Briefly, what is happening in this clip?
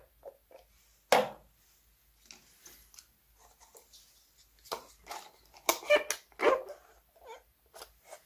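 Pine cones and thin clear plastic cups handled on a workbench: irregular clicks, taps and rustles of plastic and cone scales.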